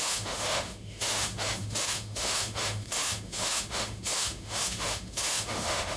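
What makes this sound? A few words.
winnowing basket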